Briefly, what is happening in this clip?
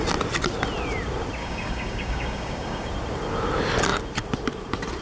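Cardboard trading cards handled in the hands.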